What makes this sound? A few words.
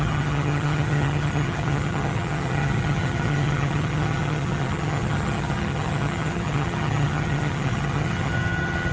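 tractor engine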